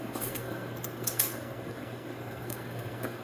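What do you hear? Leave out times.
A few light clicks and taps of a plate and utensils being handled as sliced steak is rearranged on the plate.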